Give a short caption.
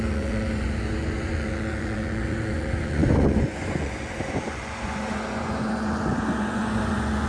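Standby generator's engine running steadily, a constant hum.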